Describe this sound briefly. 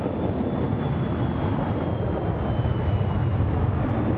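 Jet noise from a low-flying F-35A's single F135 afterburning turbofan, loud as it passes.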